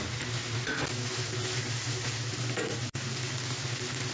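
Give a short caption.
Diced sausage, chicken and mixed vegetables sizzling in a nonstick frying pan over a steady low hum.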